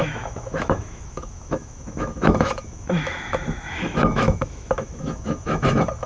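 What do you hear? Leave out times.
A steel knife scraping and knocking at a tin can in irregular strokes, the spine and tip of the blade working at the lid to cut it open. A steady high trill of crickets runs underneath.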